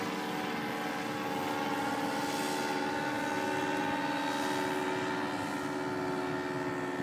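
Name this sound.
paramotor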